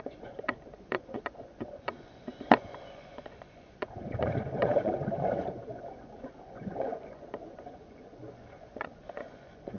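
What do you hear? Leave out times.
Underwater sound of a diver breathing on an IDA-59M oxygen rebreather.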